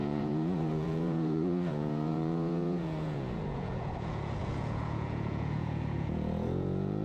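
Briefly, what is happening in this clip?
Onboard sound of a 450cc single-cylinder four-stroke supermoto race bike at racing pace: the engine revs climb in steps through gear changes on the straights and drop back under braking into corners, over and over, with wind rush.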